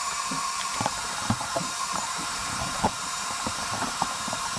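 Steady hiss with a faint high whine, over scattered small clicks and taps of hands working on the burner's wiring with tools.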